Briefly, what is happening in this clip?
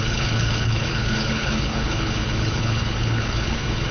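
Lawn mower engine running steadily with a low hum that swells and fades a little.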